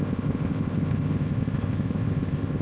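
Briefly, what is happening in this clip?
Motorcycle engine running steadily while riding along a muddy dirt track.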